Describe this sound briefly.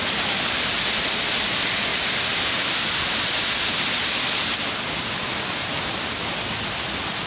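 Man-made waterfall spilling over artificial rockwork into a pond: a steady rush of falling water.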